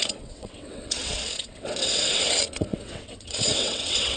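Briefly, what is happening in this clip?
Via ferrata lanyard carabiners clinking and scraping along the steel safety cable: a few sharp clicks and several short stretches of rasping metal.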